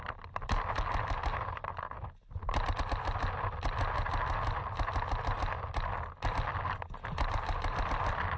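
Paintball markers firing in rapid strings of sharp pops, several a second, with short breaks about 2.5 and 6.5 seconds in, over a steady rushing noise.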